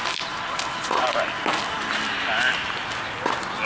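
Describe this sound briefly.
Footsteps and scattered light knocks on a paved path.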